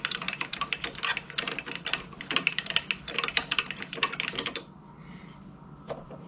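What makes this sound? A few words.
lathe tailstock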